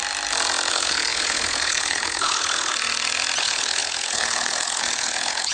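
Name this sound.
power drill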